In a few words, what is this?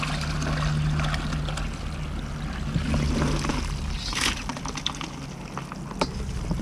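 hose spray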